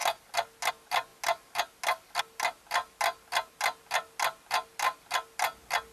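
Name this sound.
clock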